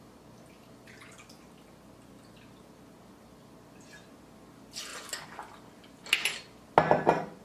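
Cherry vodka poured from a bottle into a metal jigger, faint at first. Over the last few seconds come louder clinks and knocks of glass and metal as the bottle and jigger are handled and set down, the loudest about seven seconds in.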